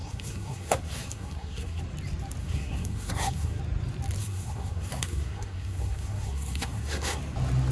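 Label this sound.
cleaver chopping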